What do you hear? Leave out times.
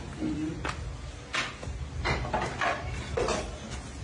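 Metal hand tools, a chisel and a knife, clinking and knocking on a concrete floor as they are handled: a dozen or so irregular sharp knocks.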